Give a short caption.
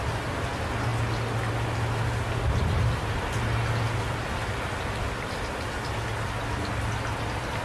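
Steady rain falling.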